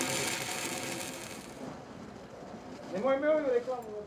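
Stick-welding arc on a steel pipe joint, a steady crackling hiss that dies away about halfway through as the arc is broken. A short burst of a man's voice follows near the end.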